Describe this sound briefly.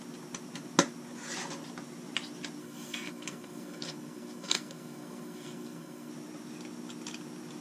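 Plastic LEGO bricks clicking as they are handled and pressed together, in an irregular run of sharp clicks with a few louder snaps. A steady low hum runs underneath.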